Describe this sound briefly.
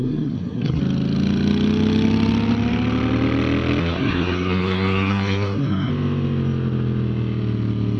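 Moto Guzzi V7's air-cooled transverse V-twin under way at track speed, its pitch climbing under acceleration and falling back several times.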